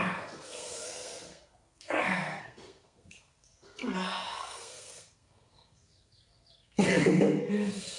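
A person's breathy huffs of laughter close to the microphone: four bursts of about a second each, the last the loudest.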